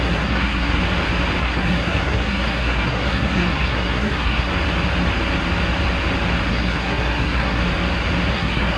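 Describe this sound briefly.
Steady low background hiss with a constant low hum and no distinct events: room tone.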